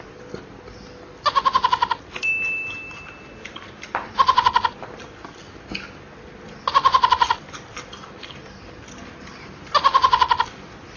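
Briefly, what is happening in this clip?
An animal bleating, like a goat or sheep.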